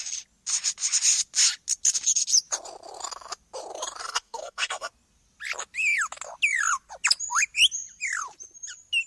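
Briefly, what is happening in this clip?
Lyrebird singing close up: loud harsh, crackling passages alternate with runs of quick whistled notes that sweep downward in pitch, with short pauses between phrases.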